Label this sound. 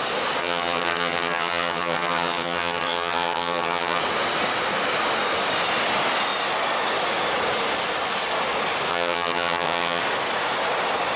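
freight train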